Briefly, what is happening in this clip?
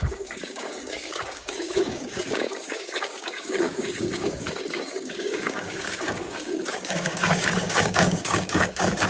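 Cow being milked by hand.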